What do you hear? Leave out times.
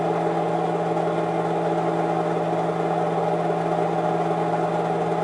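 Home-movie film projector running: a steady mechanical hum and whirr.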